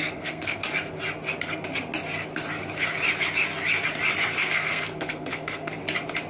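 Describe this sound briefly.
A utensil repeatedly scraping and tapping against a nonstick frying pan as a thick chili sauce is stirred, over the steady sizzle of the sauce simmering.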